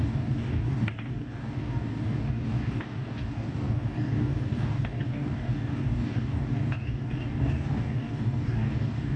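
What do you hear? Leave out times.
A steady low rumble of restaurant ventilation and the tabletop barbecue grill, with scattered light clinks of chopsticks and tongs against dishes and the grill.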